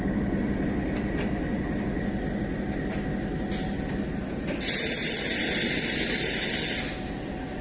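Passenger coaches of a departing train rolling slowly past, a steady rumble of wheels on the rails. About four and a half seconds in, a loud hiss starts suddenly, lasts about two seconds and cuts off just as suddenly.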